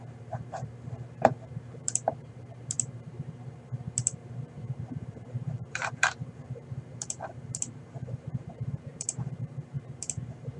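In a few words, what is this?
computer keyboard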